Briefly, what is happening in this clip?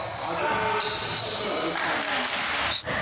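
Live sound of an indoor basketball game: the ball bouncing on the hardwood floor and players calling out, echoing in a large gym.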